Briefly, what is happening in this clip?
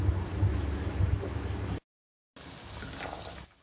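Chicken pieces sizzling in oil in a cooking pot.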